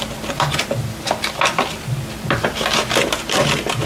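Paper banknotes handled and slid into a clear plastic binder pocket: irregular crinkling and rustling of the bills and the plastic sleeve, with a cluster of sharper crackles about three and a half seconds in.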